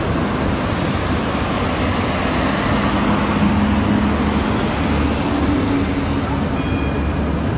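Street traffic noise, with a car driving past close by about three seconds in, its engine hum swelling and fading.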